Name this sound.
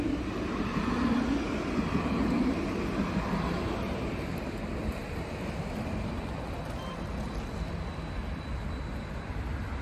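road traffic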